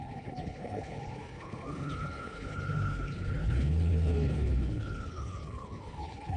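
A siren-like wailing tone: it falls, rises and holds high for a few seconds, then falls again, over a low rumble that is loudest near the middle.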